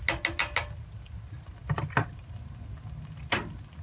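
Metal potato masher clinking against a cast iron skillet while mashing refried beans: a quick run of about five sharp metallic clicks in the first second, then a few single clinks spaced out, over a low steady hum.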